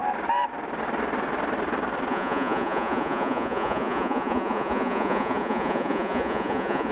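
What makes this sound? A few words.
steam locomotive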